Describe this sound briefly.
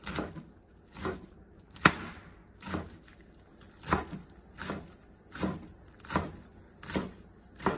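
Chef's knife chopping pumpkin flowers on a cutting board.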